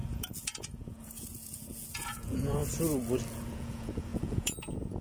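A steel wrench working bolts on a disc harrow's frame: scraping and rustling with a few sharp metal clicks, about half a second in and again near the end. A short wavering voice sound comes around three seconds in.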